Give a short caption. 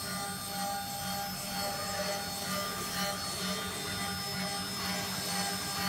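A 1325 CNC router running: a steady high electric whine from the spindle over a low motor hum.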